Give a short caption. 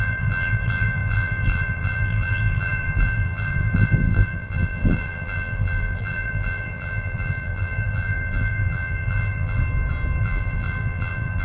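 Level-crossing warning bell dinging at a quick, even rate, over a steady low rumble of a train.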